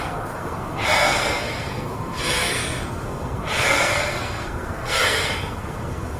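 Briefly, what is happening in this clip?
Deep rhythmic Wim Hof power breathing.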